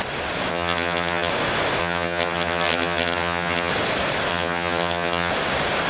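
Small mountain stream rushing over rocks in little cascades, a steady splashing rush of water.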